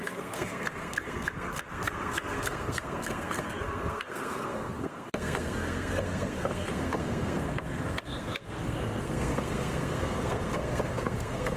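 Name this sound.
knife chopping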